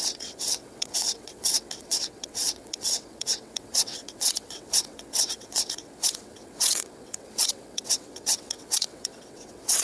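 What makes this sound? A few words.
bark scraping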